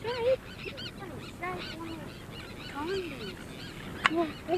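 A seabird colony calling: many birds' short cries overlap, each rising and falling in pitch. A single sharp knock sounds about four seconds in.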